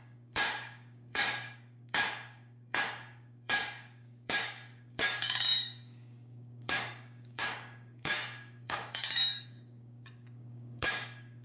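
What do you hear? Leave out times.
Blacksmith's hand hammer striking a glowing steel tong blank on the anvil.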